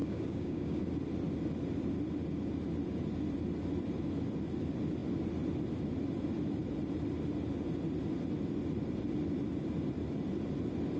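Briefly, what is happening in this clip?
Airliner cabin noise during the climb after takeoff: a steady, low rumble of engines and rushing air, with a few faint steady tones above it.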